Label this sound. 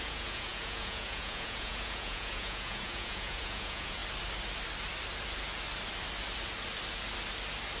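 TV static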